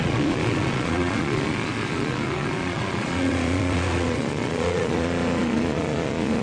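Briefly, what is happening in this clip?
Carbureted 582 cubic-inch big-block Chevy V8 with a hydraulic roller cam running loud on an engine dyno, its pitch shifting in steps as it is pulled through the rev range.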